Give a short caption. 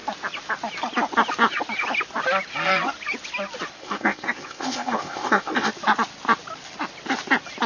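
A flock of domestic ducks quacking continuously in rapid, overlapping calls.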